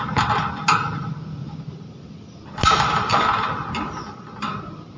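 Common hill myna making a string of short noisy sounds and sharp clicks, with one very loud, sharp snap a little over two and a half seconds in.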